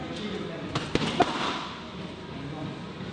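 Gloved punches landing on a hanging heavy bag: a quick run of thuds just over half a second in, the last one the loudest, as a combination finishing with a hard straight to the body.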